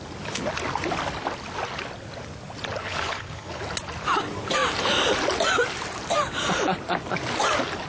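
Water lapping and gurgling against rocks at the shoreline: a steady wash with sharp little splashes and gurgles, busier and louder from about four seconds in.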